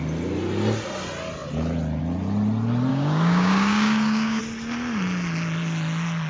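The swapped-in BMW M57 straight-six turbodiesel of a Nissan Patrol, tuned to about 320 hp, revving hard as the truck accelerates away. The revs climb, drop at a gear change about half a second in, climb again and hold high, then fall back to a steady lower note about four and a half seconds in.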